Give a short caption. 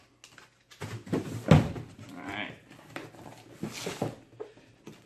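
Cardboard box opened by hand and tool packaging handled on a table: irregular rustles, tears and knocks.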